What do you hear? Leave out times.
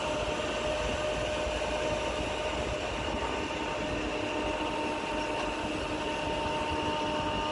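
Truck-mounted disinfectant mist cannon running with its big fan giving a steady, high whine over the low rumble of traffic.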